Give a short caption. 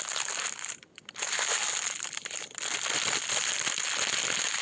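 Crinkling of thin plastic packets of diamond-painting drills as they are handled and stuffed into a clear plastic bag, with two brief pauses.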